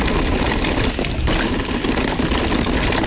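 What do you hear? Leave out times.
YT Capra full-suspension mountain bike riding fast down rocky dirt singletrack.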